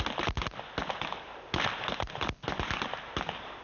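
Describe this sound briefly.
A line of pistol shooters firing at once in the prone position: dozens of shots in an irregular, rapid crackle, some overlapping, some near and loud, with brief gaps now and then. This is a timed field-pistol series fired by the whole squad together.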